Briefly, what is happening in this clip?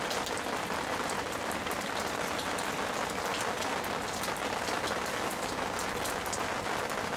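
Steady rain falling, a continuous patter with many scattered sharp drop ticks.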